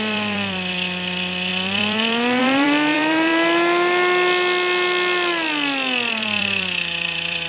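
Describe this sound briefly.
Antweight combat robot's 3D-printed drum weapon spun by its electric motor in a test run.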